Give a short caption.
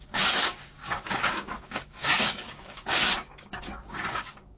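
Freshly sharpened kitchen knife slicing through sheets of paper in many short strokes, each a quick hiss, with paper rustling between them: a paper-cutting test of the new edge.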